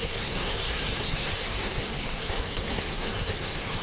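Chicken pieces in a spicy sauce simmering faintly in a frying pan, a soft, steady sizzle and bubbling.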